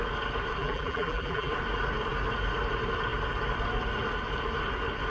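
Steady car interior noise from the engine and road while driving, heard inside the cabin.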